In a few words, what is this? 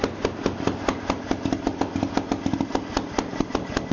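engine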